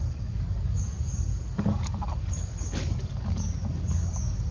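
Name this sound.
chirping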